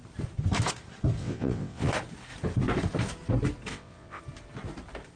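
Booted footsteps climbing wooden stairs: a run of heavy thuds, one about every half second to second.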